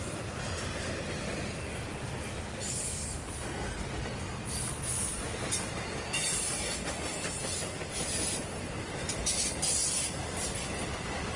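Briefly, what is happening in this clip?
Intermodal freight train rolling past: a steady low rumble of cars and wheels on the rails, with high-pitched wheel squeal coming and going and clicks of wheels over rail joints.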